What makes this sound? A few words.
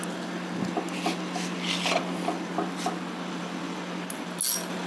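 ratchet wrench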